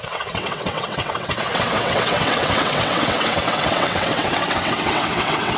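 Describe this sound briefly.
A 12 hp single-cylinder diesel engine running with a steady beat, driving a belted centrifugal irrigation pump.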